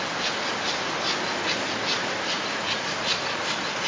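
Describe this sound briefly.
LMS Royal Scot class steam locomotive 46100 and its coaches moving slowly through the station. There is a steady run of short sharp wheel clicks over the rail joints and points.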